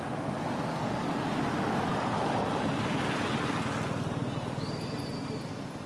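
A motor vehicle passing by, its engine and road noise swelling to a peak about halfway through and then fading away.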